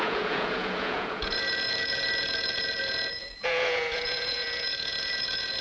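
A desk telephone ringing. The ring starts about a second in, pauses briefly just past halfway, then rings on. A rushing noise comes before it.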